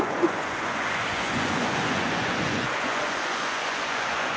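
Shallow sea surf washing in over the beach: a steady rushing hiss.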